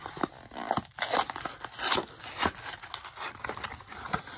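Card-game deck box packaging being torn open and crumpled by hand: a run of irregular crackles and short rips.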